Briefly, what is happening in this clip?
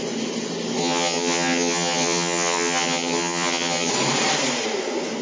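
An engine running throughout, its pitch rising and falling.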